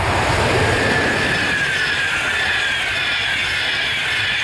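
PKP Intercity EU44 electric locomotive and its passenger coaches passing close at speed: a loud, steady rushing of wheels on rail, with high ringing tones that slide slowly lower as the coaches go by.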